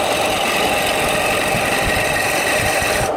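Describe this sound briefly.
Wood lathe spinning a wooden blank while a hand-held turning tool cuts it. The cut makes a rough, steady scraping hiss over the hum of the lathe's motor.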